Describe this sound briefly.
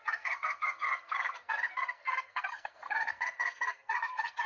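A recorded bird-lure track of many overlapping bird calls, played loudly through horn loudspeakers driven by amplifiers. It is a dense, continuous chorus of quick, repeated chirping calls.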